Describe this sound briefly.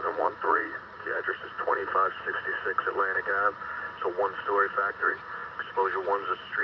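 An emergency-services scanner radio relaying dispatch voice traffic, the voices thin and band-limited.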